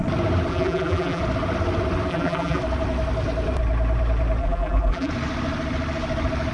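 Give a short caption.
Bass boat's outboard motor running under way, its pitch climbing as the boat speeds up.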